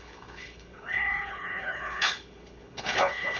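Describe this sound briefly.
Hungry house cat meowing loudly for food: two drawn-out meows.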